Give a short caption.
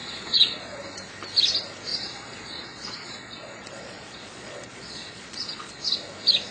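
A bird chirping faintly.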